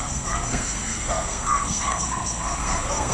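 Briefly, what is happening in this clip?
Crickets chirping at night.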